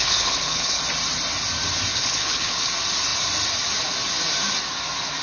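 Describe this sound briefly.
A large band saw cutting through a mahogany log, a steady, mostly high-pitched noise that grows louder in a couple of stretches.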